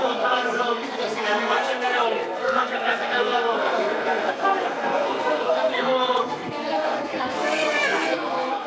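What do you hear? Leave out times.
Many people talking over one another, steady and close, with a few raised calls rising above the chatter.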